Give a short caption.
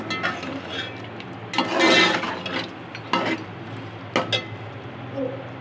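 A perforated metal spoon stirring a thick chicken and potato masala in an aluminium pot. It scrapes the bottom and clinks against the pot's side a handful of times.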